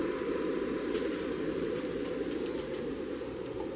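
Bible pages being turned by hand on a lectern: a few faint, short papery rustles over a steady low room hum.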